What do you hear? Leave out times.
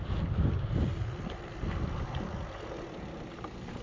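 BMX bike being ridden: tyres rolling over asphalt.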